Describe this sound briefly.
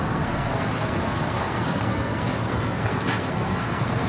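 Steady low rumble of outdoor city ambience, like distant traffic, with a few faint clicks.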